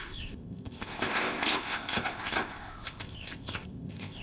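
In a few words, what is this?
chicken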